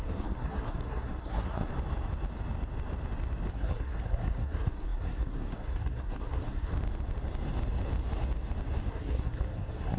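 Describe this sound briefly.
Freight train of enclosed autorack cars rolling past close by: a loud, steady rumble of steel wheels on rail that goes on without a break.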